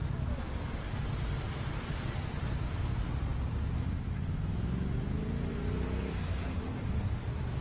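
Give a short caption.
Steady city street traffic: car and bus engines running and passing by.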